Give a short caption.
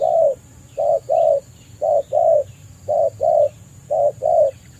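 Spotted doves cooing.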